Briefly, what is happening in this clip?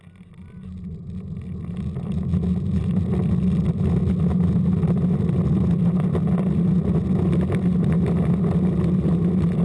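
Loud rumble of wheels rolling on asphalt, picked up by a camera riding on the moving ride itself.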